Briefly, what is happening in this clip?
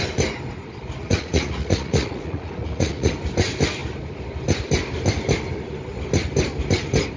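Open goods wagons of a long freight train passing close at speed.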